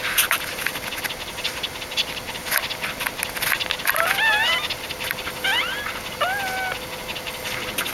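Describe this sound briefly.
Newborn Bichon Frisé puppies calling while they nurse.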